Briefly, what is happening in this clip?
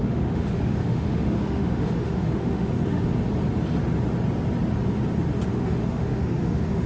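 Steady low rumble inside the cabin of a Boeing 787-9 airliner around takeoff.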